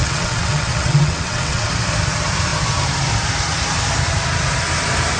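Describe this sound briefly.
Sawmill machinery running steadily while a log on the carriage is cut by the saw.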